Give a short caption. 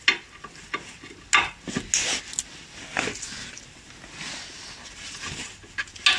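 Steel socket and ratchet clinking on a lower suspension arm bolt as the wrench is fitted.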